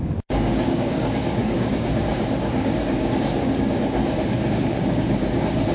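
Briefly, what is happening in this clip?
A passenger train running along the track: a low rumble with irregular sharp clicks of the wheels over the rails.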